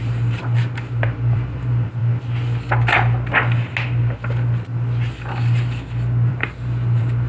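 Pages of a coloring book being turned by hand, with short paper swishes and flaps, the loudest cluster about two and a half to three and a half seconds in, over a steady low hum.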